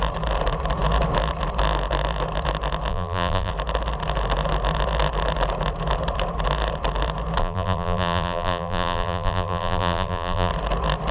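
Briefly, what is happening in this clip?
Steady rush of wind over the microphone of an action camera mounted on a racing bicycle riding at speed in a group, a loud, deep rumble that never lets up.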